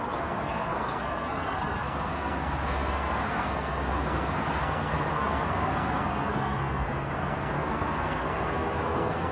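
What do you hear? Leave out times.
Steady road traffic noise from cars running on a multi-lane city highway.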